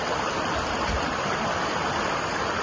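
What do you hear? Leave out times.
Shallow rocky stream running over stones and small cascades: a steady, even rush of water.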